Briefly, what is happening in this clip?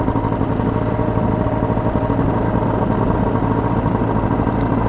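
Paramotor engine and propeller running steadily behind the pilot.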